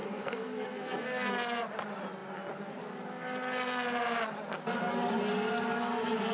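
Race-car V8 engines of DTM touring cars at racing speed, led by a BMW M4 DTM. The revs rise and fall with gear changes, with a short dip about four and a half seconds in.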